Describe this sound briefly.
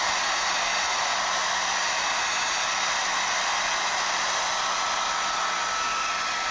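Handheld hair dryer running steadily with a faint high whine in its rush of air.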